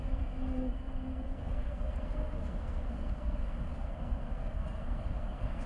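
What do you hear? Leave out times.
Boeing 777-200LR's twin GE90 turbofans at takeoff thrust, a steady deep rumble as the jet rotates and lifts off.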